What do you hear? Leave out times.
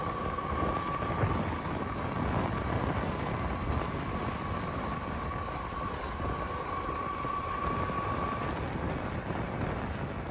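Talaria electric dirt bike ridden along a dirt and leaf-strewn path: a steady rumble of tyres and wind on the microphone.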